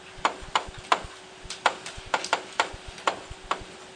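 Stylus tapping and clicking on a tablet screen while numbers are handwritten: about a dozen sharp, irregularly spaced ticks.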